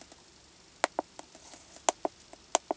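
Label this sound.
button clicks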